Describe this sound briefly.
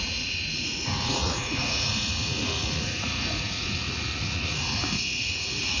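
Permanent makeup pen machine running with a steady, high-pitched buzz while it tattoos eyeliner along the upper lash line.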